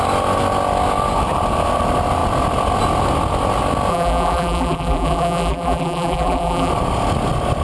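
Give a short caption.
Enduro dirt bike's engine running while riding, its note rising and falling with the throttle.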